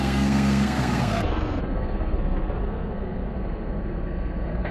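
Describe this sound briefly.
Stunt tractors' diesel engines running hard during wheelies.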